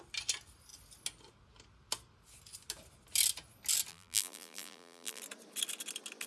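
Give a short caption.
Hand tools clicking and clinking on metal as bolts are worked on the engine cases of a Yamaha XT600: scattered sharp clicks and taps.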